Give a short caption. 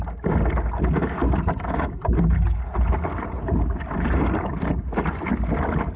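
Water sloshing and splashing against the nose of a stand-up paddleboard as it is paddled along, an uneven run of splashes over a low rumble.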